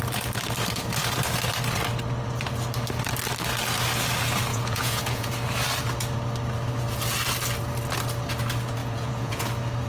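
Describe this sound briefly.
Plastic packaging of a pack of rice noodles (bihon) crinkling and crackling as it is handled and opened, in quick irregular bursts. A steady low hum runs underneath.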